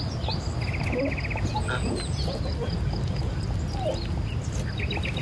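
Outdoor garden ambience: small birds chirping, with a quick even trill about a second in and another near the end, over a steady low background rumble.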